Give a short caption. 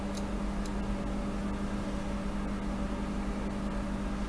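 Steady electrical or mechanical hum of workshop equipment, with a few faint light clicks.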